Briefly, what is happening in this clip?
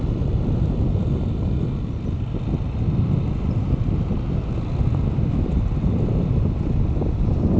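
Wind buffeting the microphone while moving along at riding speed: a steady low rumble that swells and eases.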